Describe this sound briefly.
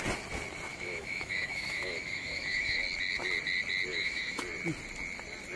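A dense chorus of frogs calling in rapid, pulsed trains of notes, going on without a break.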